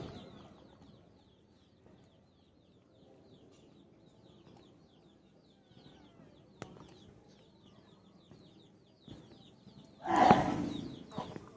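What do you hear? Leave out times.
A rooster crowing.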